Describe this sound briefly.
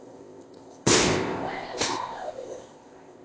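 Consumer fireworks going off one after another.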